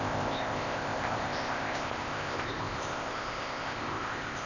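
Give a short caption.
Outdoor ambience: a steady rustling hiss with a few short, high bird chirps scattered through it, slowly getting quieter.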